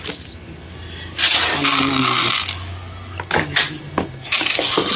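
Rustling and a few sharp clicks from objects being handled, with a short low hum of a voice about two seconds in.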